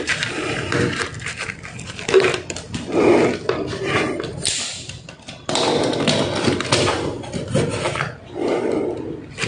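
Handling noise of wiring work at a breaker panel: gloved hands and a hand tool rubbing, scraping and clicking against a stranded copper wire and the panel, with a sharper scrape about five seconds in.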